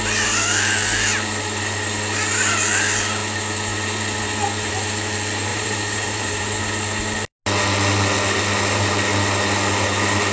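Panasonic juicer-blender motor running steadily as it churns fresh cream (malai) into butter. The sound cuts out for a split second about seven and a half seconds in.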